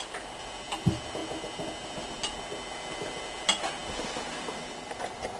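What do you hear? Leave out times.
A few irregular light clicks and one low knock from a small milling machine's table being cranked by its handwheels, over a faint steady hum.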